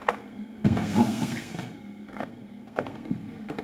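Hot Wheels card-and-plastic blister packs being handled: a few light plastic clicks and taps, with a rustling scrape lasting about a second, starting about a second in.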